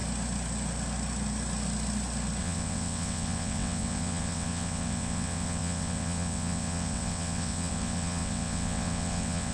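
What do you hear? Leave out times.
Wood-Mizer LT10 portable bandsaw mill running at a steady pitch as its band blade cuts along a Douglas-fir log, with a steady high whine over the engine sound.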